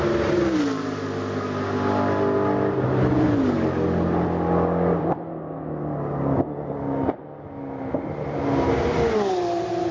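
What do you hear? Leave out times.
Race cars passing one after another at speed. Each engine's note drops in pitch as it goes by, several times over.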